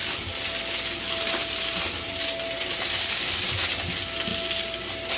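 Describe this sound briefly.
Hoover upright vacuum switched off.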